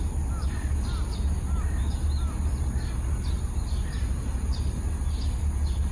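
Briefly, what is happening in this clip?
Outdoor ambience: a steady low rumble, with birds calling and chirping on and off through it.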